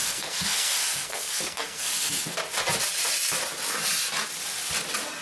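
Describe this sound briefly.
Plastic packing bag crinkling and rustling as a tower server is worked out of it and its foam packing.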